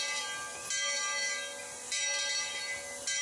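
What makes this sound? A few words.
locomotive bell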